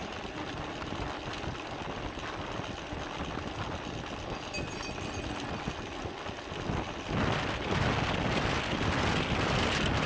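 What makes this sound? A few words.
bicycle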